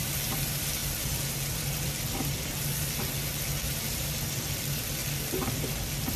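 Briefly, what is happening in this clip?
Onion paste and black cumin seeds sizzling steadily in hot oil in a non-stick frying pan, fried to drive off the onion's raw smell, with a silicone spatula stirring now and then. A steady low hum runs underneath.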